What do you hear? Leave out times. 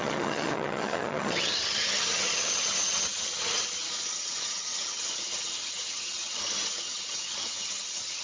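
A loud, rough scraping noise.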